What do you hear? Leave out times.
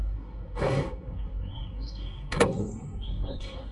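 A steel ring spanner clinking against the Villiers petrol engine of a cement mixer: a short rustle.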